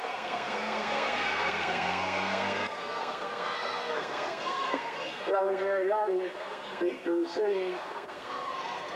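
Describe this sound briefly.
Spectators in the stands of a football game talking and calling out all at once, with a few louder shouts standing out.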